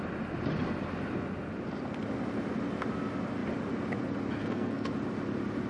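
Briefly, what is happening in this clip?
Diesel semi-trucks passing on a highway one after another, a steady engine drone over tyre and road noise.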